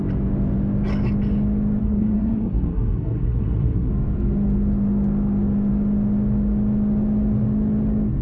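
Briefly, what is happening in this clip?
VW Golf GTI TCR's 2.0-litre turbocharged four-cylinder engine accelerating hard, heard from inside the cabin: its note rises, drops at an upshift and climbs again, over steady road and tyre noise.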